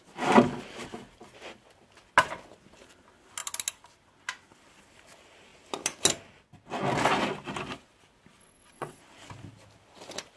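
A socket wrench and tools being handled at a car's oil drain plug: scattered clicks and knocks with some rubbing, including a quick run of clicks about three seconds in.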